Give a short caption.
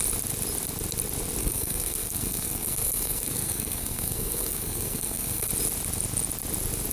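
Wind rumbling on an outdoor microphone set at snow level.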